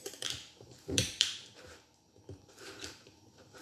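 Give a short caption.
A utensil clicking and scraping against the inside of a glass jar as fermenting rice and fish are packed down, in irregular knocks and scrapes.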